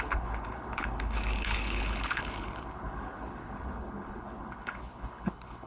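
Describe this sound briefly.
Die-cast metal Subaru Impreza WRX STI model car being handled: a run of small sharp clicks and snaps.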